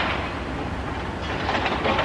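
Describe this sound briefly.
A train running on nearby tracks: a steady, loud mix of low drone and rattling rail noise.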